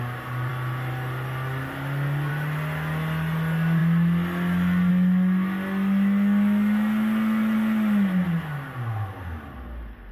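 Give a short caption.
Toyota 2ZR-FE 1.8-litre four-cylinder engine with its factory exhaust, revved slowly from idle toward its redline.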